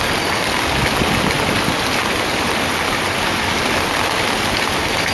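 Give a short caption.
Steady rain falling into a puddle, an even hiss with scattered patters of drops hitting the water.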